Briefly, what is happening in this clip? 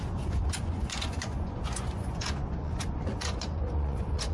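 Scattered sharp metallic clicks from a hand tool working the head cover nuts on a Honda B18C engine, as the cover is tightened down after a gasket change. A low steady rumble runs underneath.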